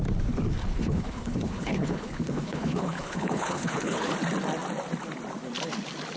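Small splashes and trickling of water against a moving kayak's hull. Wind buffets the microphone at first and dies away after about a second.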